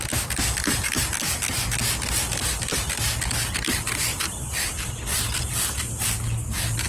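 Hand trigger spray bottle squirting acid cleaner onto an aluminium boat hull in a run of short sharp sprays, coming less often and fainter after about four seconds, over a faint low hum.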